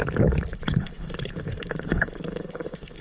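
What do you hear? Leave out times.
Underwater ambience picked up by an action camera in its housing on a coral reef.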